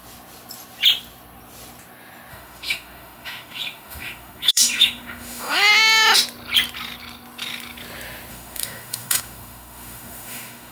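A Siamese cat gives one meow, rising then falling in pitch, about five and a half seconds in. Around it come a few short light clicks and soft rustles of cat toys being handled, the sharpest about half a second in and about four and a half seconds in.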